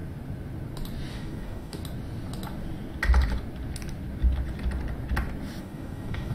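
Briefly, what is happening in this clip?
Typing on a computer keyboard while editing code.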